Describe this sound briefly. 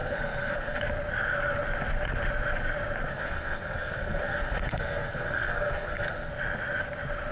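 Mountain bike rolling over a dirt singletrack: a steady whir of tyres and drivetrain.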